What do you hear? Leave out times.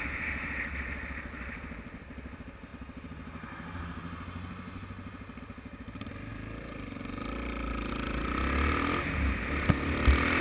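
Suzuki DR-Z single-cylinder four-stroke motorcycle engine riding along with wind rushing over the camera.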